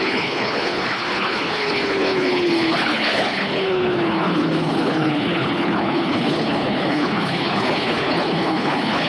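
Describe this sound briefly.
A field of pickup-bodied race trucks running at speed on a short oval track, a loud continuous engine din.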